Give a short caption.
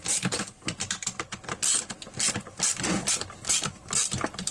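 Socket ratchet wrench clicking in quick runs as it is swung back and forth, undoing the 8 mm nuts on a Stihl MS 180 chainsaw's carburettor mounting.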